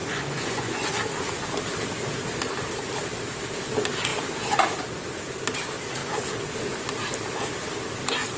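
Metal spoon stirring hot cocoa in a stainless steel saucepan, with scattered light clinks against the pot and one louder clink about four seconds in, over a steady hum.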